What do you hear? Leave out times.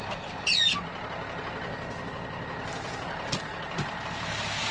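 Truck and tractor engines running steadily, with a few sharp metal clanks from hatch lids and latches on a seed cart.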